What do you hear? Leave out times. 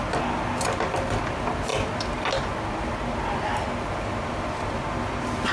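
A few small, sharp clicks and taps of a small screwdriver tip and multimeter probes touching a power-window switch circuit board, over a steady low room hiss.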